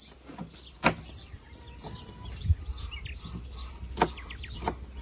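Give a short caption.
Kitchen knife slicing an onion on a wooden cutting board, the blade tapping sharply on the board over and over.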